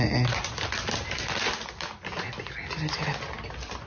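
Rapid crinkling and ticking from hands working with something at a kitchen counter, a dense run of small crackles.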